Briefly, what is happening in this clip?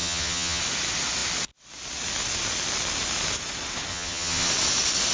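Steady spraying hiss in several stretches, broken by two brief gaps.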